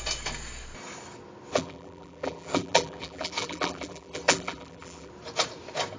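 Irregular light metal clicks and knocks, about a dozen, as the steel pieces of a trailer mover's actuator bar and their bolts are slid and fitted together by hand.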